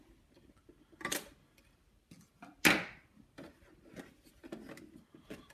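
Hard plastic toy fridge being handled: a series of clicks and knocks from its doors and parts, with two louder clacks, one about a second in and the loudest about three seconds in.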